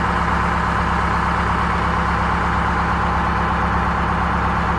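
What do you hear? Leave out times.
A 1964 GM PD4106 bus's rear-mounted diesel engine idling steadily, run just after a refill to circulate fresh transmission fluid and coolant.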